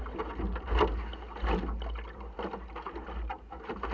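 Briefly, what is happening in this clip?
Water slapping and splashing against the hull of a small sailing dinghy under way, with a constant low rumble of wind buffeting the microphone and irregular knocks from the boat and crew moving.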